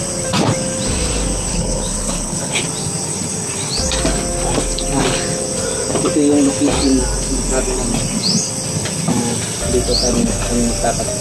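Steady high-pitched drone of insects, with two sharp knocks about half a second in and a few short rising chirps now and then.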